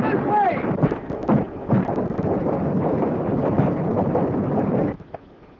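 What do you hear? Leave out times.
Old film soundtrack of a fight.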